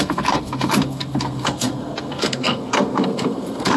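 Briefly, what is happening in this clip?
Hand ratchet clicking in quick, irregular runs while loosening the 10 mm bolts that hold a car's factory radio in the dash, with light metallic taps.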